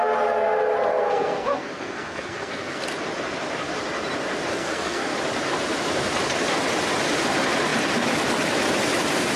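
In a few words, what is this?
steam train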